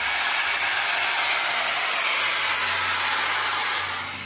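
Power grinder grinding metal steadily off the front steering where a part rubs, to clear it for full steering lock; the grinding fades out near the end.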